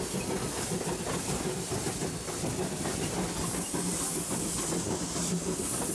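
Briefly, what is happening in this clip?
Small steam locomotive running along the track: a steady hiss of steam with the wheels clicking over the rail joints.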